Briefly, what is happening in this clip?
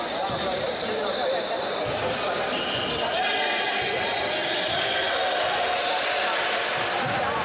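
Basketball being dribbled and bounced on a wooden sports-hall floor during a game, the knocks echoing in the large hall.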